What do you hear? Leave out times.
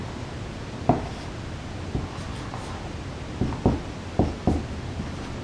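Dry-erase marker writing on a whiteboard.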